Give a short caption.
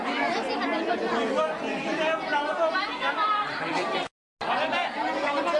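Crowd chatter: many people talking at once, their voices overlapping with no single speaker standing out.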